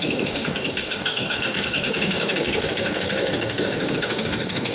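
16mm-scale live-steam 0-4-0T locomotive (Roundhouse Billy chassis, Lady Anne boiler) running past with a rapid, even chuffing exhaust beat. It grows a little louder midway and eases off toward the end.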